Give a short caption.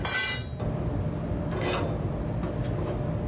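Hands working the valves and metal piping of an old gas tank water heater while it is shut off and drained.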